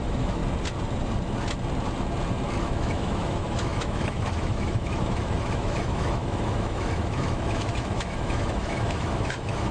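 Steady low rumble inside a Boeing 727-200's cockpit as it rolls and taxis after landing, with a few scattered light clicks.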